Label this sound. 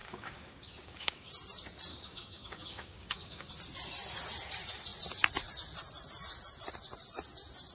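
cave animals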